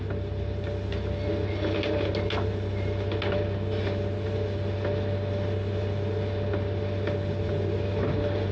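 Steady electrical hum and hiss, the noise floor of an old lecture recording, with a few faint clicks between one and a half and three and a half seconds in.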